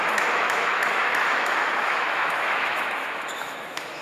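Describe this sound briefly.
Table tennis ball clicking off bats and table during a rally.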